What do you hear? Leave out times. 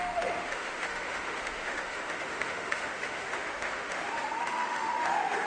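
Audience applauding in a reverberant concert hall.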